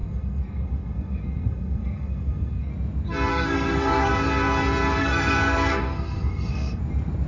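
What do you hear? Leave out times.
Diesel locomotive air horn sounding the grade-crossing signal as the train approaches: two long blasts, one short.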